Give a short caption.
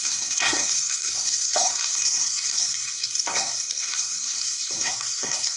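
Diced potatoes sizzling steadily as they shallow-fry in hot mustard oil in a nonstick kadai, stirred with a wooden spatula that scrapes and taps the pan.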